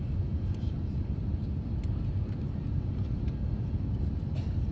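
Airliner cabin noise heard from a window seat during descent: a steady, even low rumble of engines and airflow.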